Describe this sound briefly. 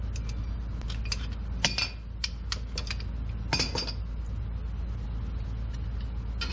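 Metal tools and gas pipe fittings clinking and tapping while a gas line is connected, in scattered sharp clicks with several busier clusters, over a steady low rumble.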